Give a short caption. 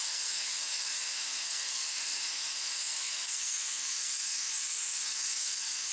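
Handheld angle grinder running steadily, its disc grinding the steel edge of a two-handled bark knife. A loud high hiss rides over a steady motor hum.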